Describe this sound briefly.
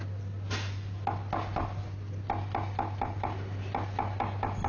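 Chef's knife slicing fresh mushrooms on a wooden cutting board.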